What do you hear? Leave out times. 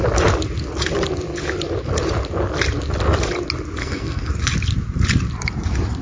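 Wind rumbling on the phone's microphone, with scattered faint clicks and ticks.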